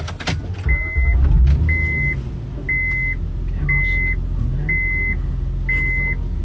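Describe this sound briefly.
Inside a car.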